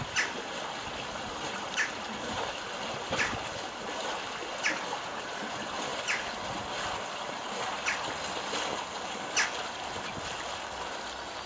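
Pedal-driven drive of a home-built barrel-and-pallet canal boat churning the water: a steady splashing and trickling, with a short sharp slap about every second and a half.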